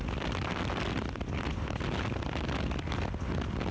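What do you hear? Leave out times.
Yamaha NMAX scooter's single-cylinder four-stroke engine.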